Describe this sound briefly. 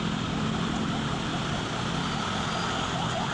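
Heavy road traffic on a wide city avenue: car and motorcycle engines running and tyres passing as a stream of vehicles pulls away.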